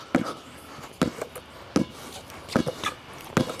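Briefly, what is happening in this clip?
Basketball dribbled on a concrete driveway.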